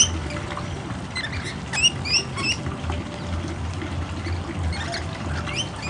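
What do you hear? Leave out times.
Rainbow lorikeets feeding close by, giving short shrill chirps and squawks now and then.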